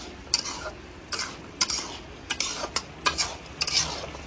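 Steel ladle clinking and scraping against a steel kadhai while stirring and scooping thick, sticky date-jaggery syrup with whole dates: a quick, irregular run of clicks, two or three a second.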